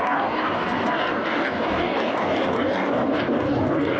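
Hawker Hunter jet flying a display pass overhead, its jet engine giving a steady, loud roar.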